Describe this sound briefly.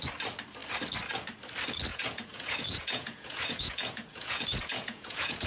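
Senfeng FLK120 automatic face-mask making machine running and turning out masks, its mechanisms clacking in a fast, even, repeating rhythm.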